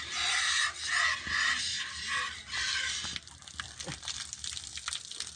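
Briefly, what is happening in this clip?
Hand-milking a cow into a plastic jug.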